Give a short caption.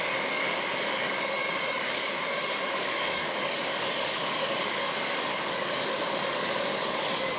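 A Boeing OC-135B's four TF33 turbofan jet engines running at low taxi power as the aircraft rolls in: a steady rushing jet noise with a high whine on top.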